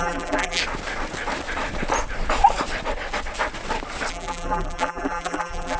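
Harnessed huskies panting hard, excited before a run, with one brief high whine about two and a half seconds in.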